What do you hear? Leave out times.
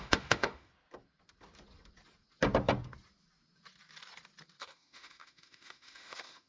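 Hammer nailing wooden boards.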